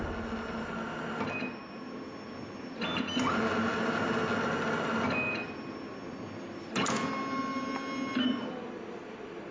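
Benchtop coaxial cable stripping machine running its stripping cycle three times. Each run is a motorised whirr with a steady whine, the middle one the longest at about two and a half seconds, and the last ends with a sharp click.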